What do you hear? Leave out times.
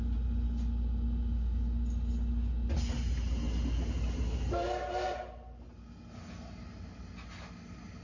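Steady low rumble and hum of a stopped steam-hauled train, heard from inside the carriage.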